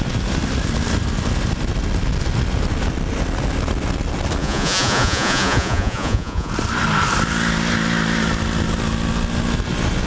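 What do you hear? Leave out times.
Racing kart's two-stroke engine heard onboard at race pace, revving up and falling back again and again as the kart accelerates out of corners and brakes into them.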